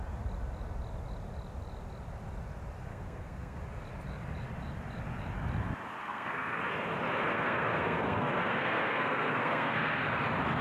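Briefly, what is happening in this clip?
Boeing 737-800 jet airliner on landing approach.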